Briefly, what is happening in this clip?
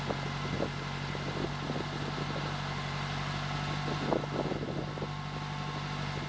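2015 Toyota Camry XSE exhaust heard at the tailpipe.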